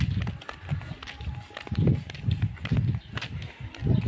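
Irregular low thuds and rumble, about two a second, on a handheld phone's microphone as the person walks: footfalls and handling of the phone.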